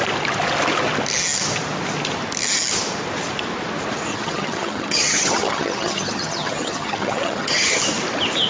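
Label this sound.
fishing reel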